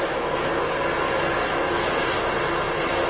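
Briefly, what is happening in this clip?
Hand-held gas torch burning with a loud, steady rushing hiss as it heats a steel plate toward cherry red.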